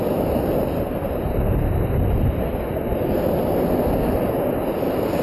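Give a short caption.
Surf breaking and washing up close to the microphone.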